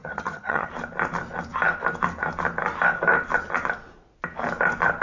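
Stone roller scraping back and forth on a sil-batta grinding slab, crushing wet garlic cloves into paste: quick, rhythmic grinding strokes, with a short pause about three and a half seconds in.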